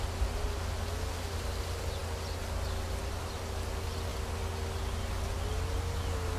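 An insect buzzing, its drone wavering slowly up and down in pitch, over a steady low rumble of open-air field ambience.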